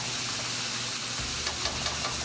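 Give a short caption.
Chicken pieces with chopped onion, carrot and bell pepper sizzling steadily in a hot pan while being stirred.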